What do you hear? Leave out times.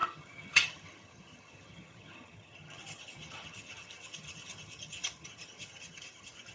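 A small knife blade scraping along a slate pencil, a soft dry rasping in short strokes, with stretches of steadier scraping.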